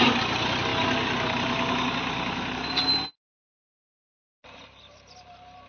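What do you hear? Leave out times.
Massey Ferguson 260 tractor's three-cylinder diesel engine running at a steady note under load while pulling a tillage implement.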